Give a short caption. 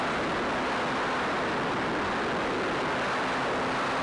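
Electric motor and propeller of a ParkZone F4U Corsair RC plane, heard through a camera mounted on the plane in flight: a loud, steady drone over heavy wind rush.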